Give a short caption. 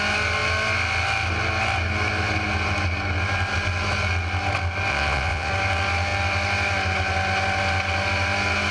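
Mini stock race car's four-cylinder engine heard from inside the cockpit, running hard at racing speed.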